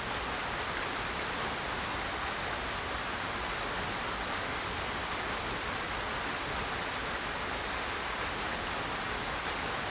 Gorenja Trebuša, Slap ob Idrijci, Slovenija - Mkcova ravine - third waterfall
The third of fifteen waterfalls in Mkcova ravine. Zoom H5 with LOM Uši Pro microphones.
18 January, 11:34